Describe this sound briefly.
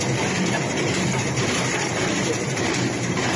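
Kraft paper bubble mailer making machine running: a steady mechanical clatter and whir of rollers and paper feed, with a fast, even repeating beat from its working cycle.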